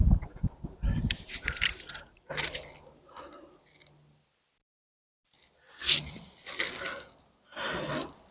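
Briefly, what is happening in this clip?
A climber breathing hard.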